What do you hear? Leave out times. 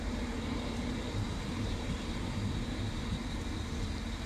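LNER InterCity 225 train (Class 91 electric locomotive with Mk4 coaches) pulling slowly out of a station: the coaches rumble steadily over the rails under a constant electric hum.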